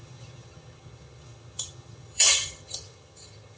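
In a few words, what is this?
tap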